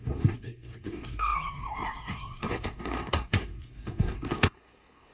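A cat thrashing about on a quilted bedspread while it attacks a small toy: rustling of the fabric and irregular soft knocks and thumps. In the middle, a high warbling tone wavers up and down for about a second. Near the end the sound cuts off abruptly to faint room tone.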